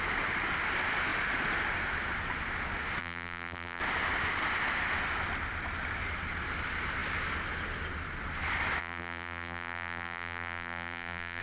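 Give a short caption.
Small waves washing up a sandy beach.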